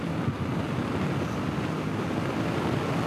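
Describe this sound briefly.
Suzuki M50's 805 cc V-twin engine pulling hard as the motorcycle accelerates up to about 80 mph, with heavy wind rushing over the rider's microphone. The sound grows slightly louder as it goes.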